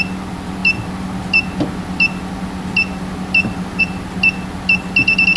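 Southwire circuit breaker finder receiver beeping as it is passed along a row of breakers. The short high beeps come at an even slow pace, speed up, and then turn into a fast run of beeps near the end: the receiver has found the breaker that carries the transmitter's signal. A low steady hum sits underneath.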